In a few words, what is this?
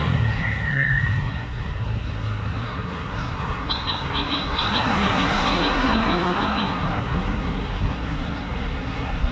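traffic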